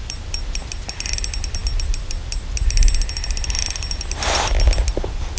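Spinning reel ticking in irregular runs of small clicks as a large fish pulls against the bent rod, with a short rush of noise about four and a half seconds in.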